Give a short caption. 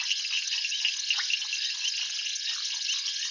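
Dense night chorus of calling frogs and insects: steady high-pitched trilling overlaid with a constant patter of rapid clicks, with no pauses.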